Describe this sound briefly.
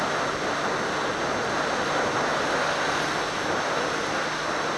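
Seawind model seaplane's motor and propeller, heard from a camera on the plane.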